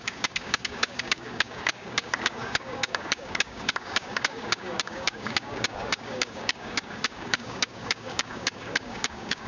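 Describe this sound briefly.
Hand claps close to the microphone.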